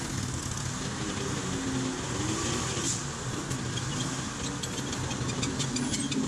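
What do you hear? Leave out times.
Motorcycle engine running while riding in city traffic, with the noise of surrounding cars and trucks.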